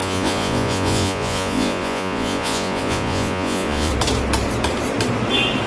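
Metal balloon whisk beating batter in a plastic mixing bowl: a rapid, irregular run of light clicks as the wires strike the bowl, over a soft stirring noise.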